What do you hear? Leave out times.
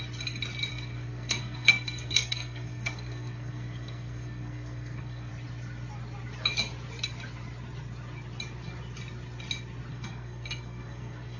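Steady low hum of aquarium equipment.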